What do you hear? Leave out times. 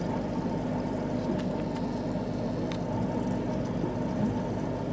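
Aquarium water running steadily: water pouring and splashing at the surface and air bubbling from sponge filters, with a constant low hum underneath.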